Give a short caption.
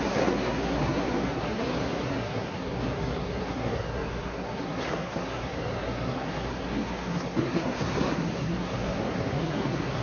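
Wind blowing across the microphone over the wash of small waves: a steady rushing noise that swells in several gusts.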